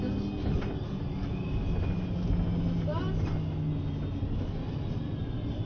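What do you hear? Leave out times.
VDL Citea LLE 120 city bus under way.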